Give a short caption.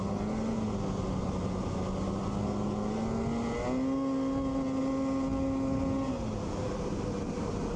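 Two-stroke twin-cylinder snowmobile engine cruising along a trail, its pitch rising and falling with the throttle.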